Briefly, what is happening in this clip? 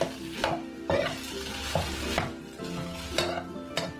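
Fried rice sizzling in a hot oiled frying pan as a spatula stirs and breaks up the cooked rice and scrambled egg, with repeated irregular knocks and scrapes of the spatula against the pan.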